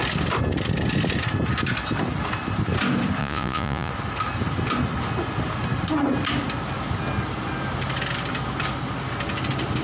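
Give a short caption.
Chain lever hoist being ratcheted as its handle is pumped back and forth to tension a tie-down chain: rapid, irregular clicking of the pawl that keeps up throughout.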